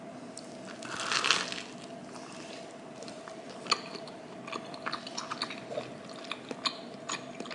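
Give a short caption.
Bites into crisp air-fried toast.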